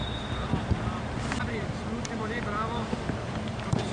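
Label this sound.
referee whistle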